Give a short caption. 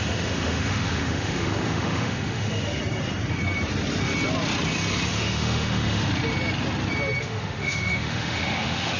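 Street traffic noise with people talking in the background, and a faint high beep repeating evenly through most of it.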